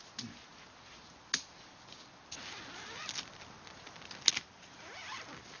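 A tent being pitched by hand: tent fabric rustling and shifting, with two sharp clicks about three seconds apart, the second the louder.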